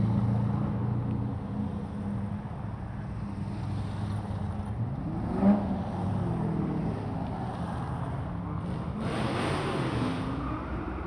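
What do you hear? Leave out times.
A slow procession of Chevrolet Corvettes driving past, their V8 engines running with a low steady note.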